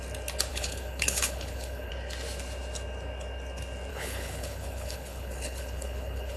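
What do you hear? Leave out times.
Utility-knife blade cutting the spines off a golden barrel cactus (Echinocactus grusonii).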